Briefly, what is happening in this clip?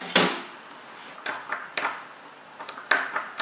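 Kitchen knife chopping a red chilli directly on a hard worktop.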